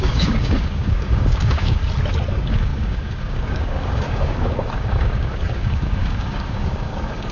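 Wind buffeting the microphone aboard a fishing boat trolling on open water, a steady low rumble with the wash of water against the hull.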